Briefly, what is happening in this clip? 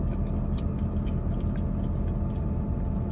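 Steady low hum of a stationary car's engine idling, heard from inside the cabin, with faint scattered clicks.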